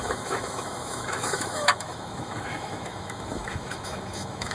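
Small handling noises from working on spark plugs and tools: one sharp click about two seconds in, and a few faint ticks near the end.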